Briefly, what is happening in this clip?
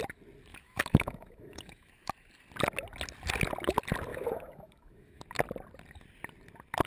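Water splashing and gurgling around a waterproof action camera bobbing at the surface in choppy surf. It goes under and comes back out, with irregular sharp splashes and surges of churning water.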